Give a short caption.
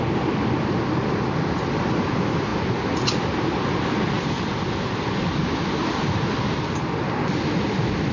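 Steady rushing roar of ocean surf.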